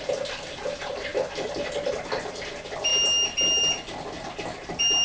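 Hot water poured from a kettle into a pan, splashing steadily. About three seconds in, the electric hob's touch controls start beeping, two short high beeps and then a third near the end, because spilled water is on the touch keys.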